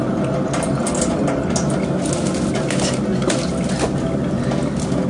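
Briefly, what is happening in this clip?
Kitchen tap running in a thin stream into a stainless steel sink, with a steady splashing hiss and many small sharp ticks of water spattering.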